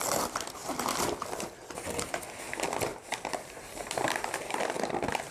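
White paper packing wrap crinkling and rustling as it is pulled open by hand, a busy run of irregular crackles.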